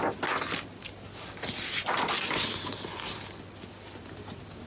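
Sheets of watercolour-printed tracing paper rustling and crackling as they are handled and slid over one another, with a sharp crackle about half a second in and a longer rustle around two seconds in.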